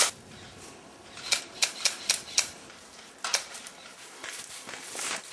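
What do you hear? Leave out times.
Airsoft guns firing sharp snapping shots.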